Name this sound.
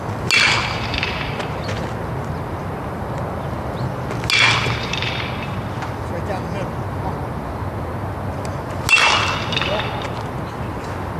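baseball bat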